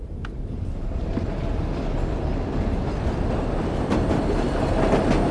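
A low rumble that grows steadily louder, with a few faint clicks through it.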